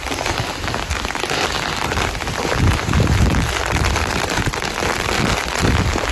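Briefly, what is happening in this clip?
Rain falling and pattering, a steady crackly hiss of many small drop ticks, with irregular low thumps and rumbles from time to time.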